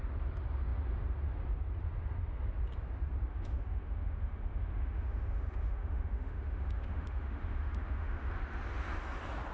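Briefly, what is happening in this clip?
Jet engines of an Airbus A320-family airliner at takeoff power during its takeoff roll: a loud, continuous rumble with heavy low end.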